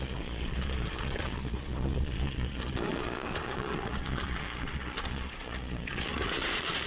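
Mountain bike rolling down a rough dirt trail: tyre noise and rattling clicks from the bike, with wind rumbling on the microphone and a louder hiss near the end.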